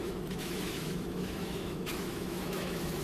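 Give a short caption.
Hands working conditioner through wet hair, a squishing, rustling rub that swells and fades in uneven strokes, over a steady low hum.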